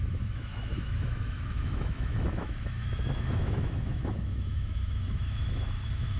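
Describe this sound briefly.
Motorcycle running downhill, heard from a camera mounted on the bike: a steady low engine rumble mixed with wind buffeting on the microphone.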